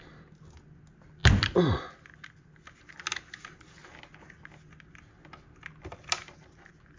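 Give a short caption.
Small clicks and rustling from hands working the wiring and parts of a garbage disposal.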